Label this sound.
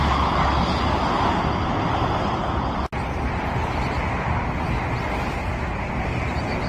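airplane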